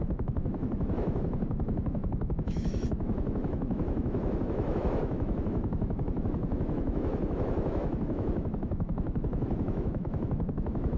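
Helicopter in flight, with the fast, steady beat of its rotor. A brief high hiss about two and a half seconds in.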